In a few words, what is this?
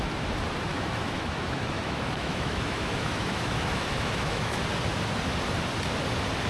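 waterfall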